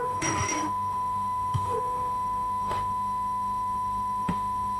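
Light clinks and knocks of glassware, a decanter and a small shot glass handled on a table, a few separate touches over several seconds, the strongest about half a second in. Under them runs a steady high tone from a television showing a test card.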